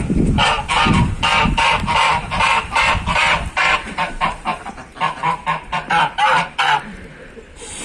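White domestic geese honking over and over, about two or three calls a second, stopping about six and a half seconds in.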